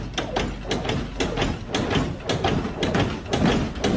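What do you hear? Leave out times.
An old coupe's body and undercarriage knocking and scraping as it rides over something on the road.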